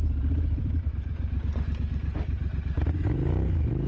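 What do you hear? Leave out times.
Triumph Street Scrambler's 900 cc parallel-twin engine, fitted with a Shotgun slip-on exhaust and competition header, revving up and down as the bike is ridden off-road over sand.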